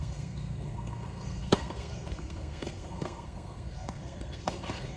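Tennis rally on a hard court: sharp pops of racket strings striking the ball, the loudest about one and a half seconds in and another strong one near the end, with quieter hits and ball bounces in between.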